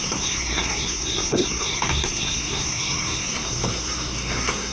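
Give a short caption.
Insects chirping steadily in the night air.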